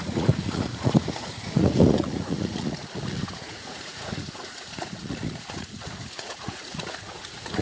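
Horses wading through shallow floodwater, their hooves splashing irregularly with each step, the splashing growing louder near the end.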